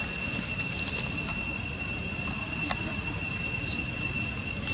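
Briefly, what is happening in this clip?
A steady, high-pitched insect drone, two held pitches that do not waver, with a low rumble beneath.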